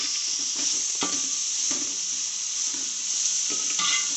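Sliced onions sizzling in hot coconut oil in a metal pan, stirred with a steel spoon whose strokes scrape the pan about once a second. The sound starts suddenly a moment in.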